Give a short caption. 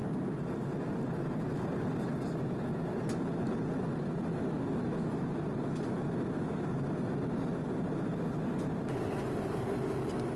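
Airbus A330-200 cabin noise in cruise: the engines and airflow make a steady, deep, even rush with no let-up.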